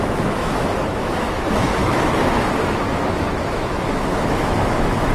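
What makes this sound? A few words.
water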